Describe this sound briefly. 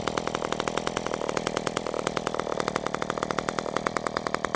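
The two-stroke engine of a John Deere 30 chainsaw (a rebadged Echo CS-302) idles steadily.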